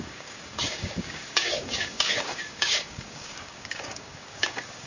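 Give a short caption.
Shredded chicken frying in a pan of onion-and-spice masala in oil, sizzling while a metal spoon stirs and scrapes it, with frequent scrapes and taps.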